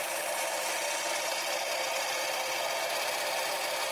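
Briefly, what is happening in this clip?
1962 FROMMIA 187 scroll saw running and cutting plywood, its blade stroking rapidly up and down.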